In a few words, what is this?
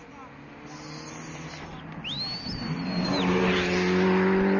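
rally car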